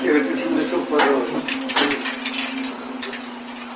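Spoons and cutlery clinking on small plates during a meal, with two sharper clinks about one and two seconds in, over quiet voices and a steady low hum.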